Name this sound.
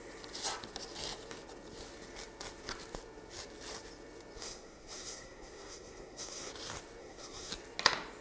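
sandpaper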